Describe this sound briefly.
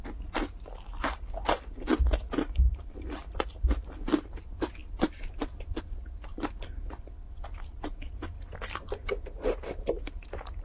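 Close-miked crunching and chewing of a flaky pastry, with many small crisp crackles. Later come sips and swallows of a drink from a plastic cup.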